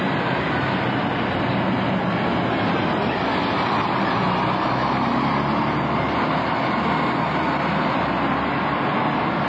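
Single-deck diesel bus driving past close by and moving away, its engine and tyre noise steady and loudest about halfway through, over general street traffic.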